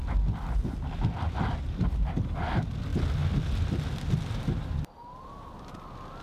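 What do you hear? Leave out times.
Hurricane wind and heavy rain battering a car, heard from inside, with gusty low rumbling buffeting.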